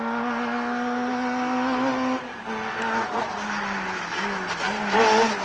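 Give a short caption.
Rally car engine revving hard and shifting up through the gears, the pitch climbing and dropping back at each shift.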